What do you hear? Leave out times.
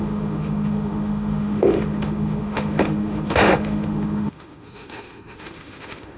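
Kitchen prep handling sounds.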